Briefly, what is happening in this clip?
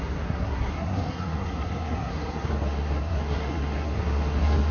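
Street traffic: vehicles running past on a city road in a steady wash of traffic noise.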